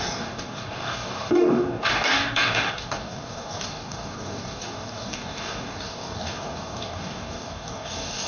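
A bucket of water thrown over a car, splashing onto the bodywork and wet pavement in a few quick splashes about a second in.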